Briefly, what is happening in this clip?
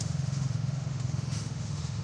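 Dry leaves and thin branches crackling and rustling in bursts as a baby monkey climbs and tugs on vines, over a steady low hum.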